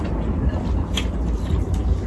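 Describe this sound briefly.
Two people eating with their hands: quiet chewing and fingers picking at rice on plates, with soft scattered clicks over a steady low hum.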